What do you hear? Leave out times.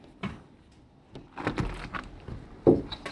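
Scattered knocks and clicks of handling and movement in a small room.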